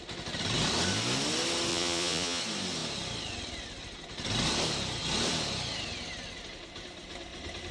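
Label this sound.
motorcycle engine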